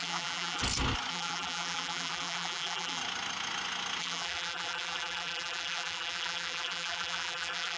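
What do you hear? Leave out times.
Kubota M6040SU tractor's diesel engine running steadily, with several sharp knocks or clunks.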